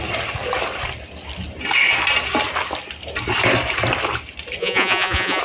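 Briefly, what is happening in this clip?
A bare hand squeezing and mixing oily, herb-laden marinated chicken pieces in a pot: irregular wet squelches and sloshes, coming in uneven bursts.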